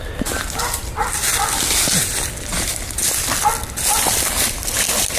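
Boots stepping through dry fallen leaves on garden soil, a scattered faint crunching and rustling, with a few faint animal calls.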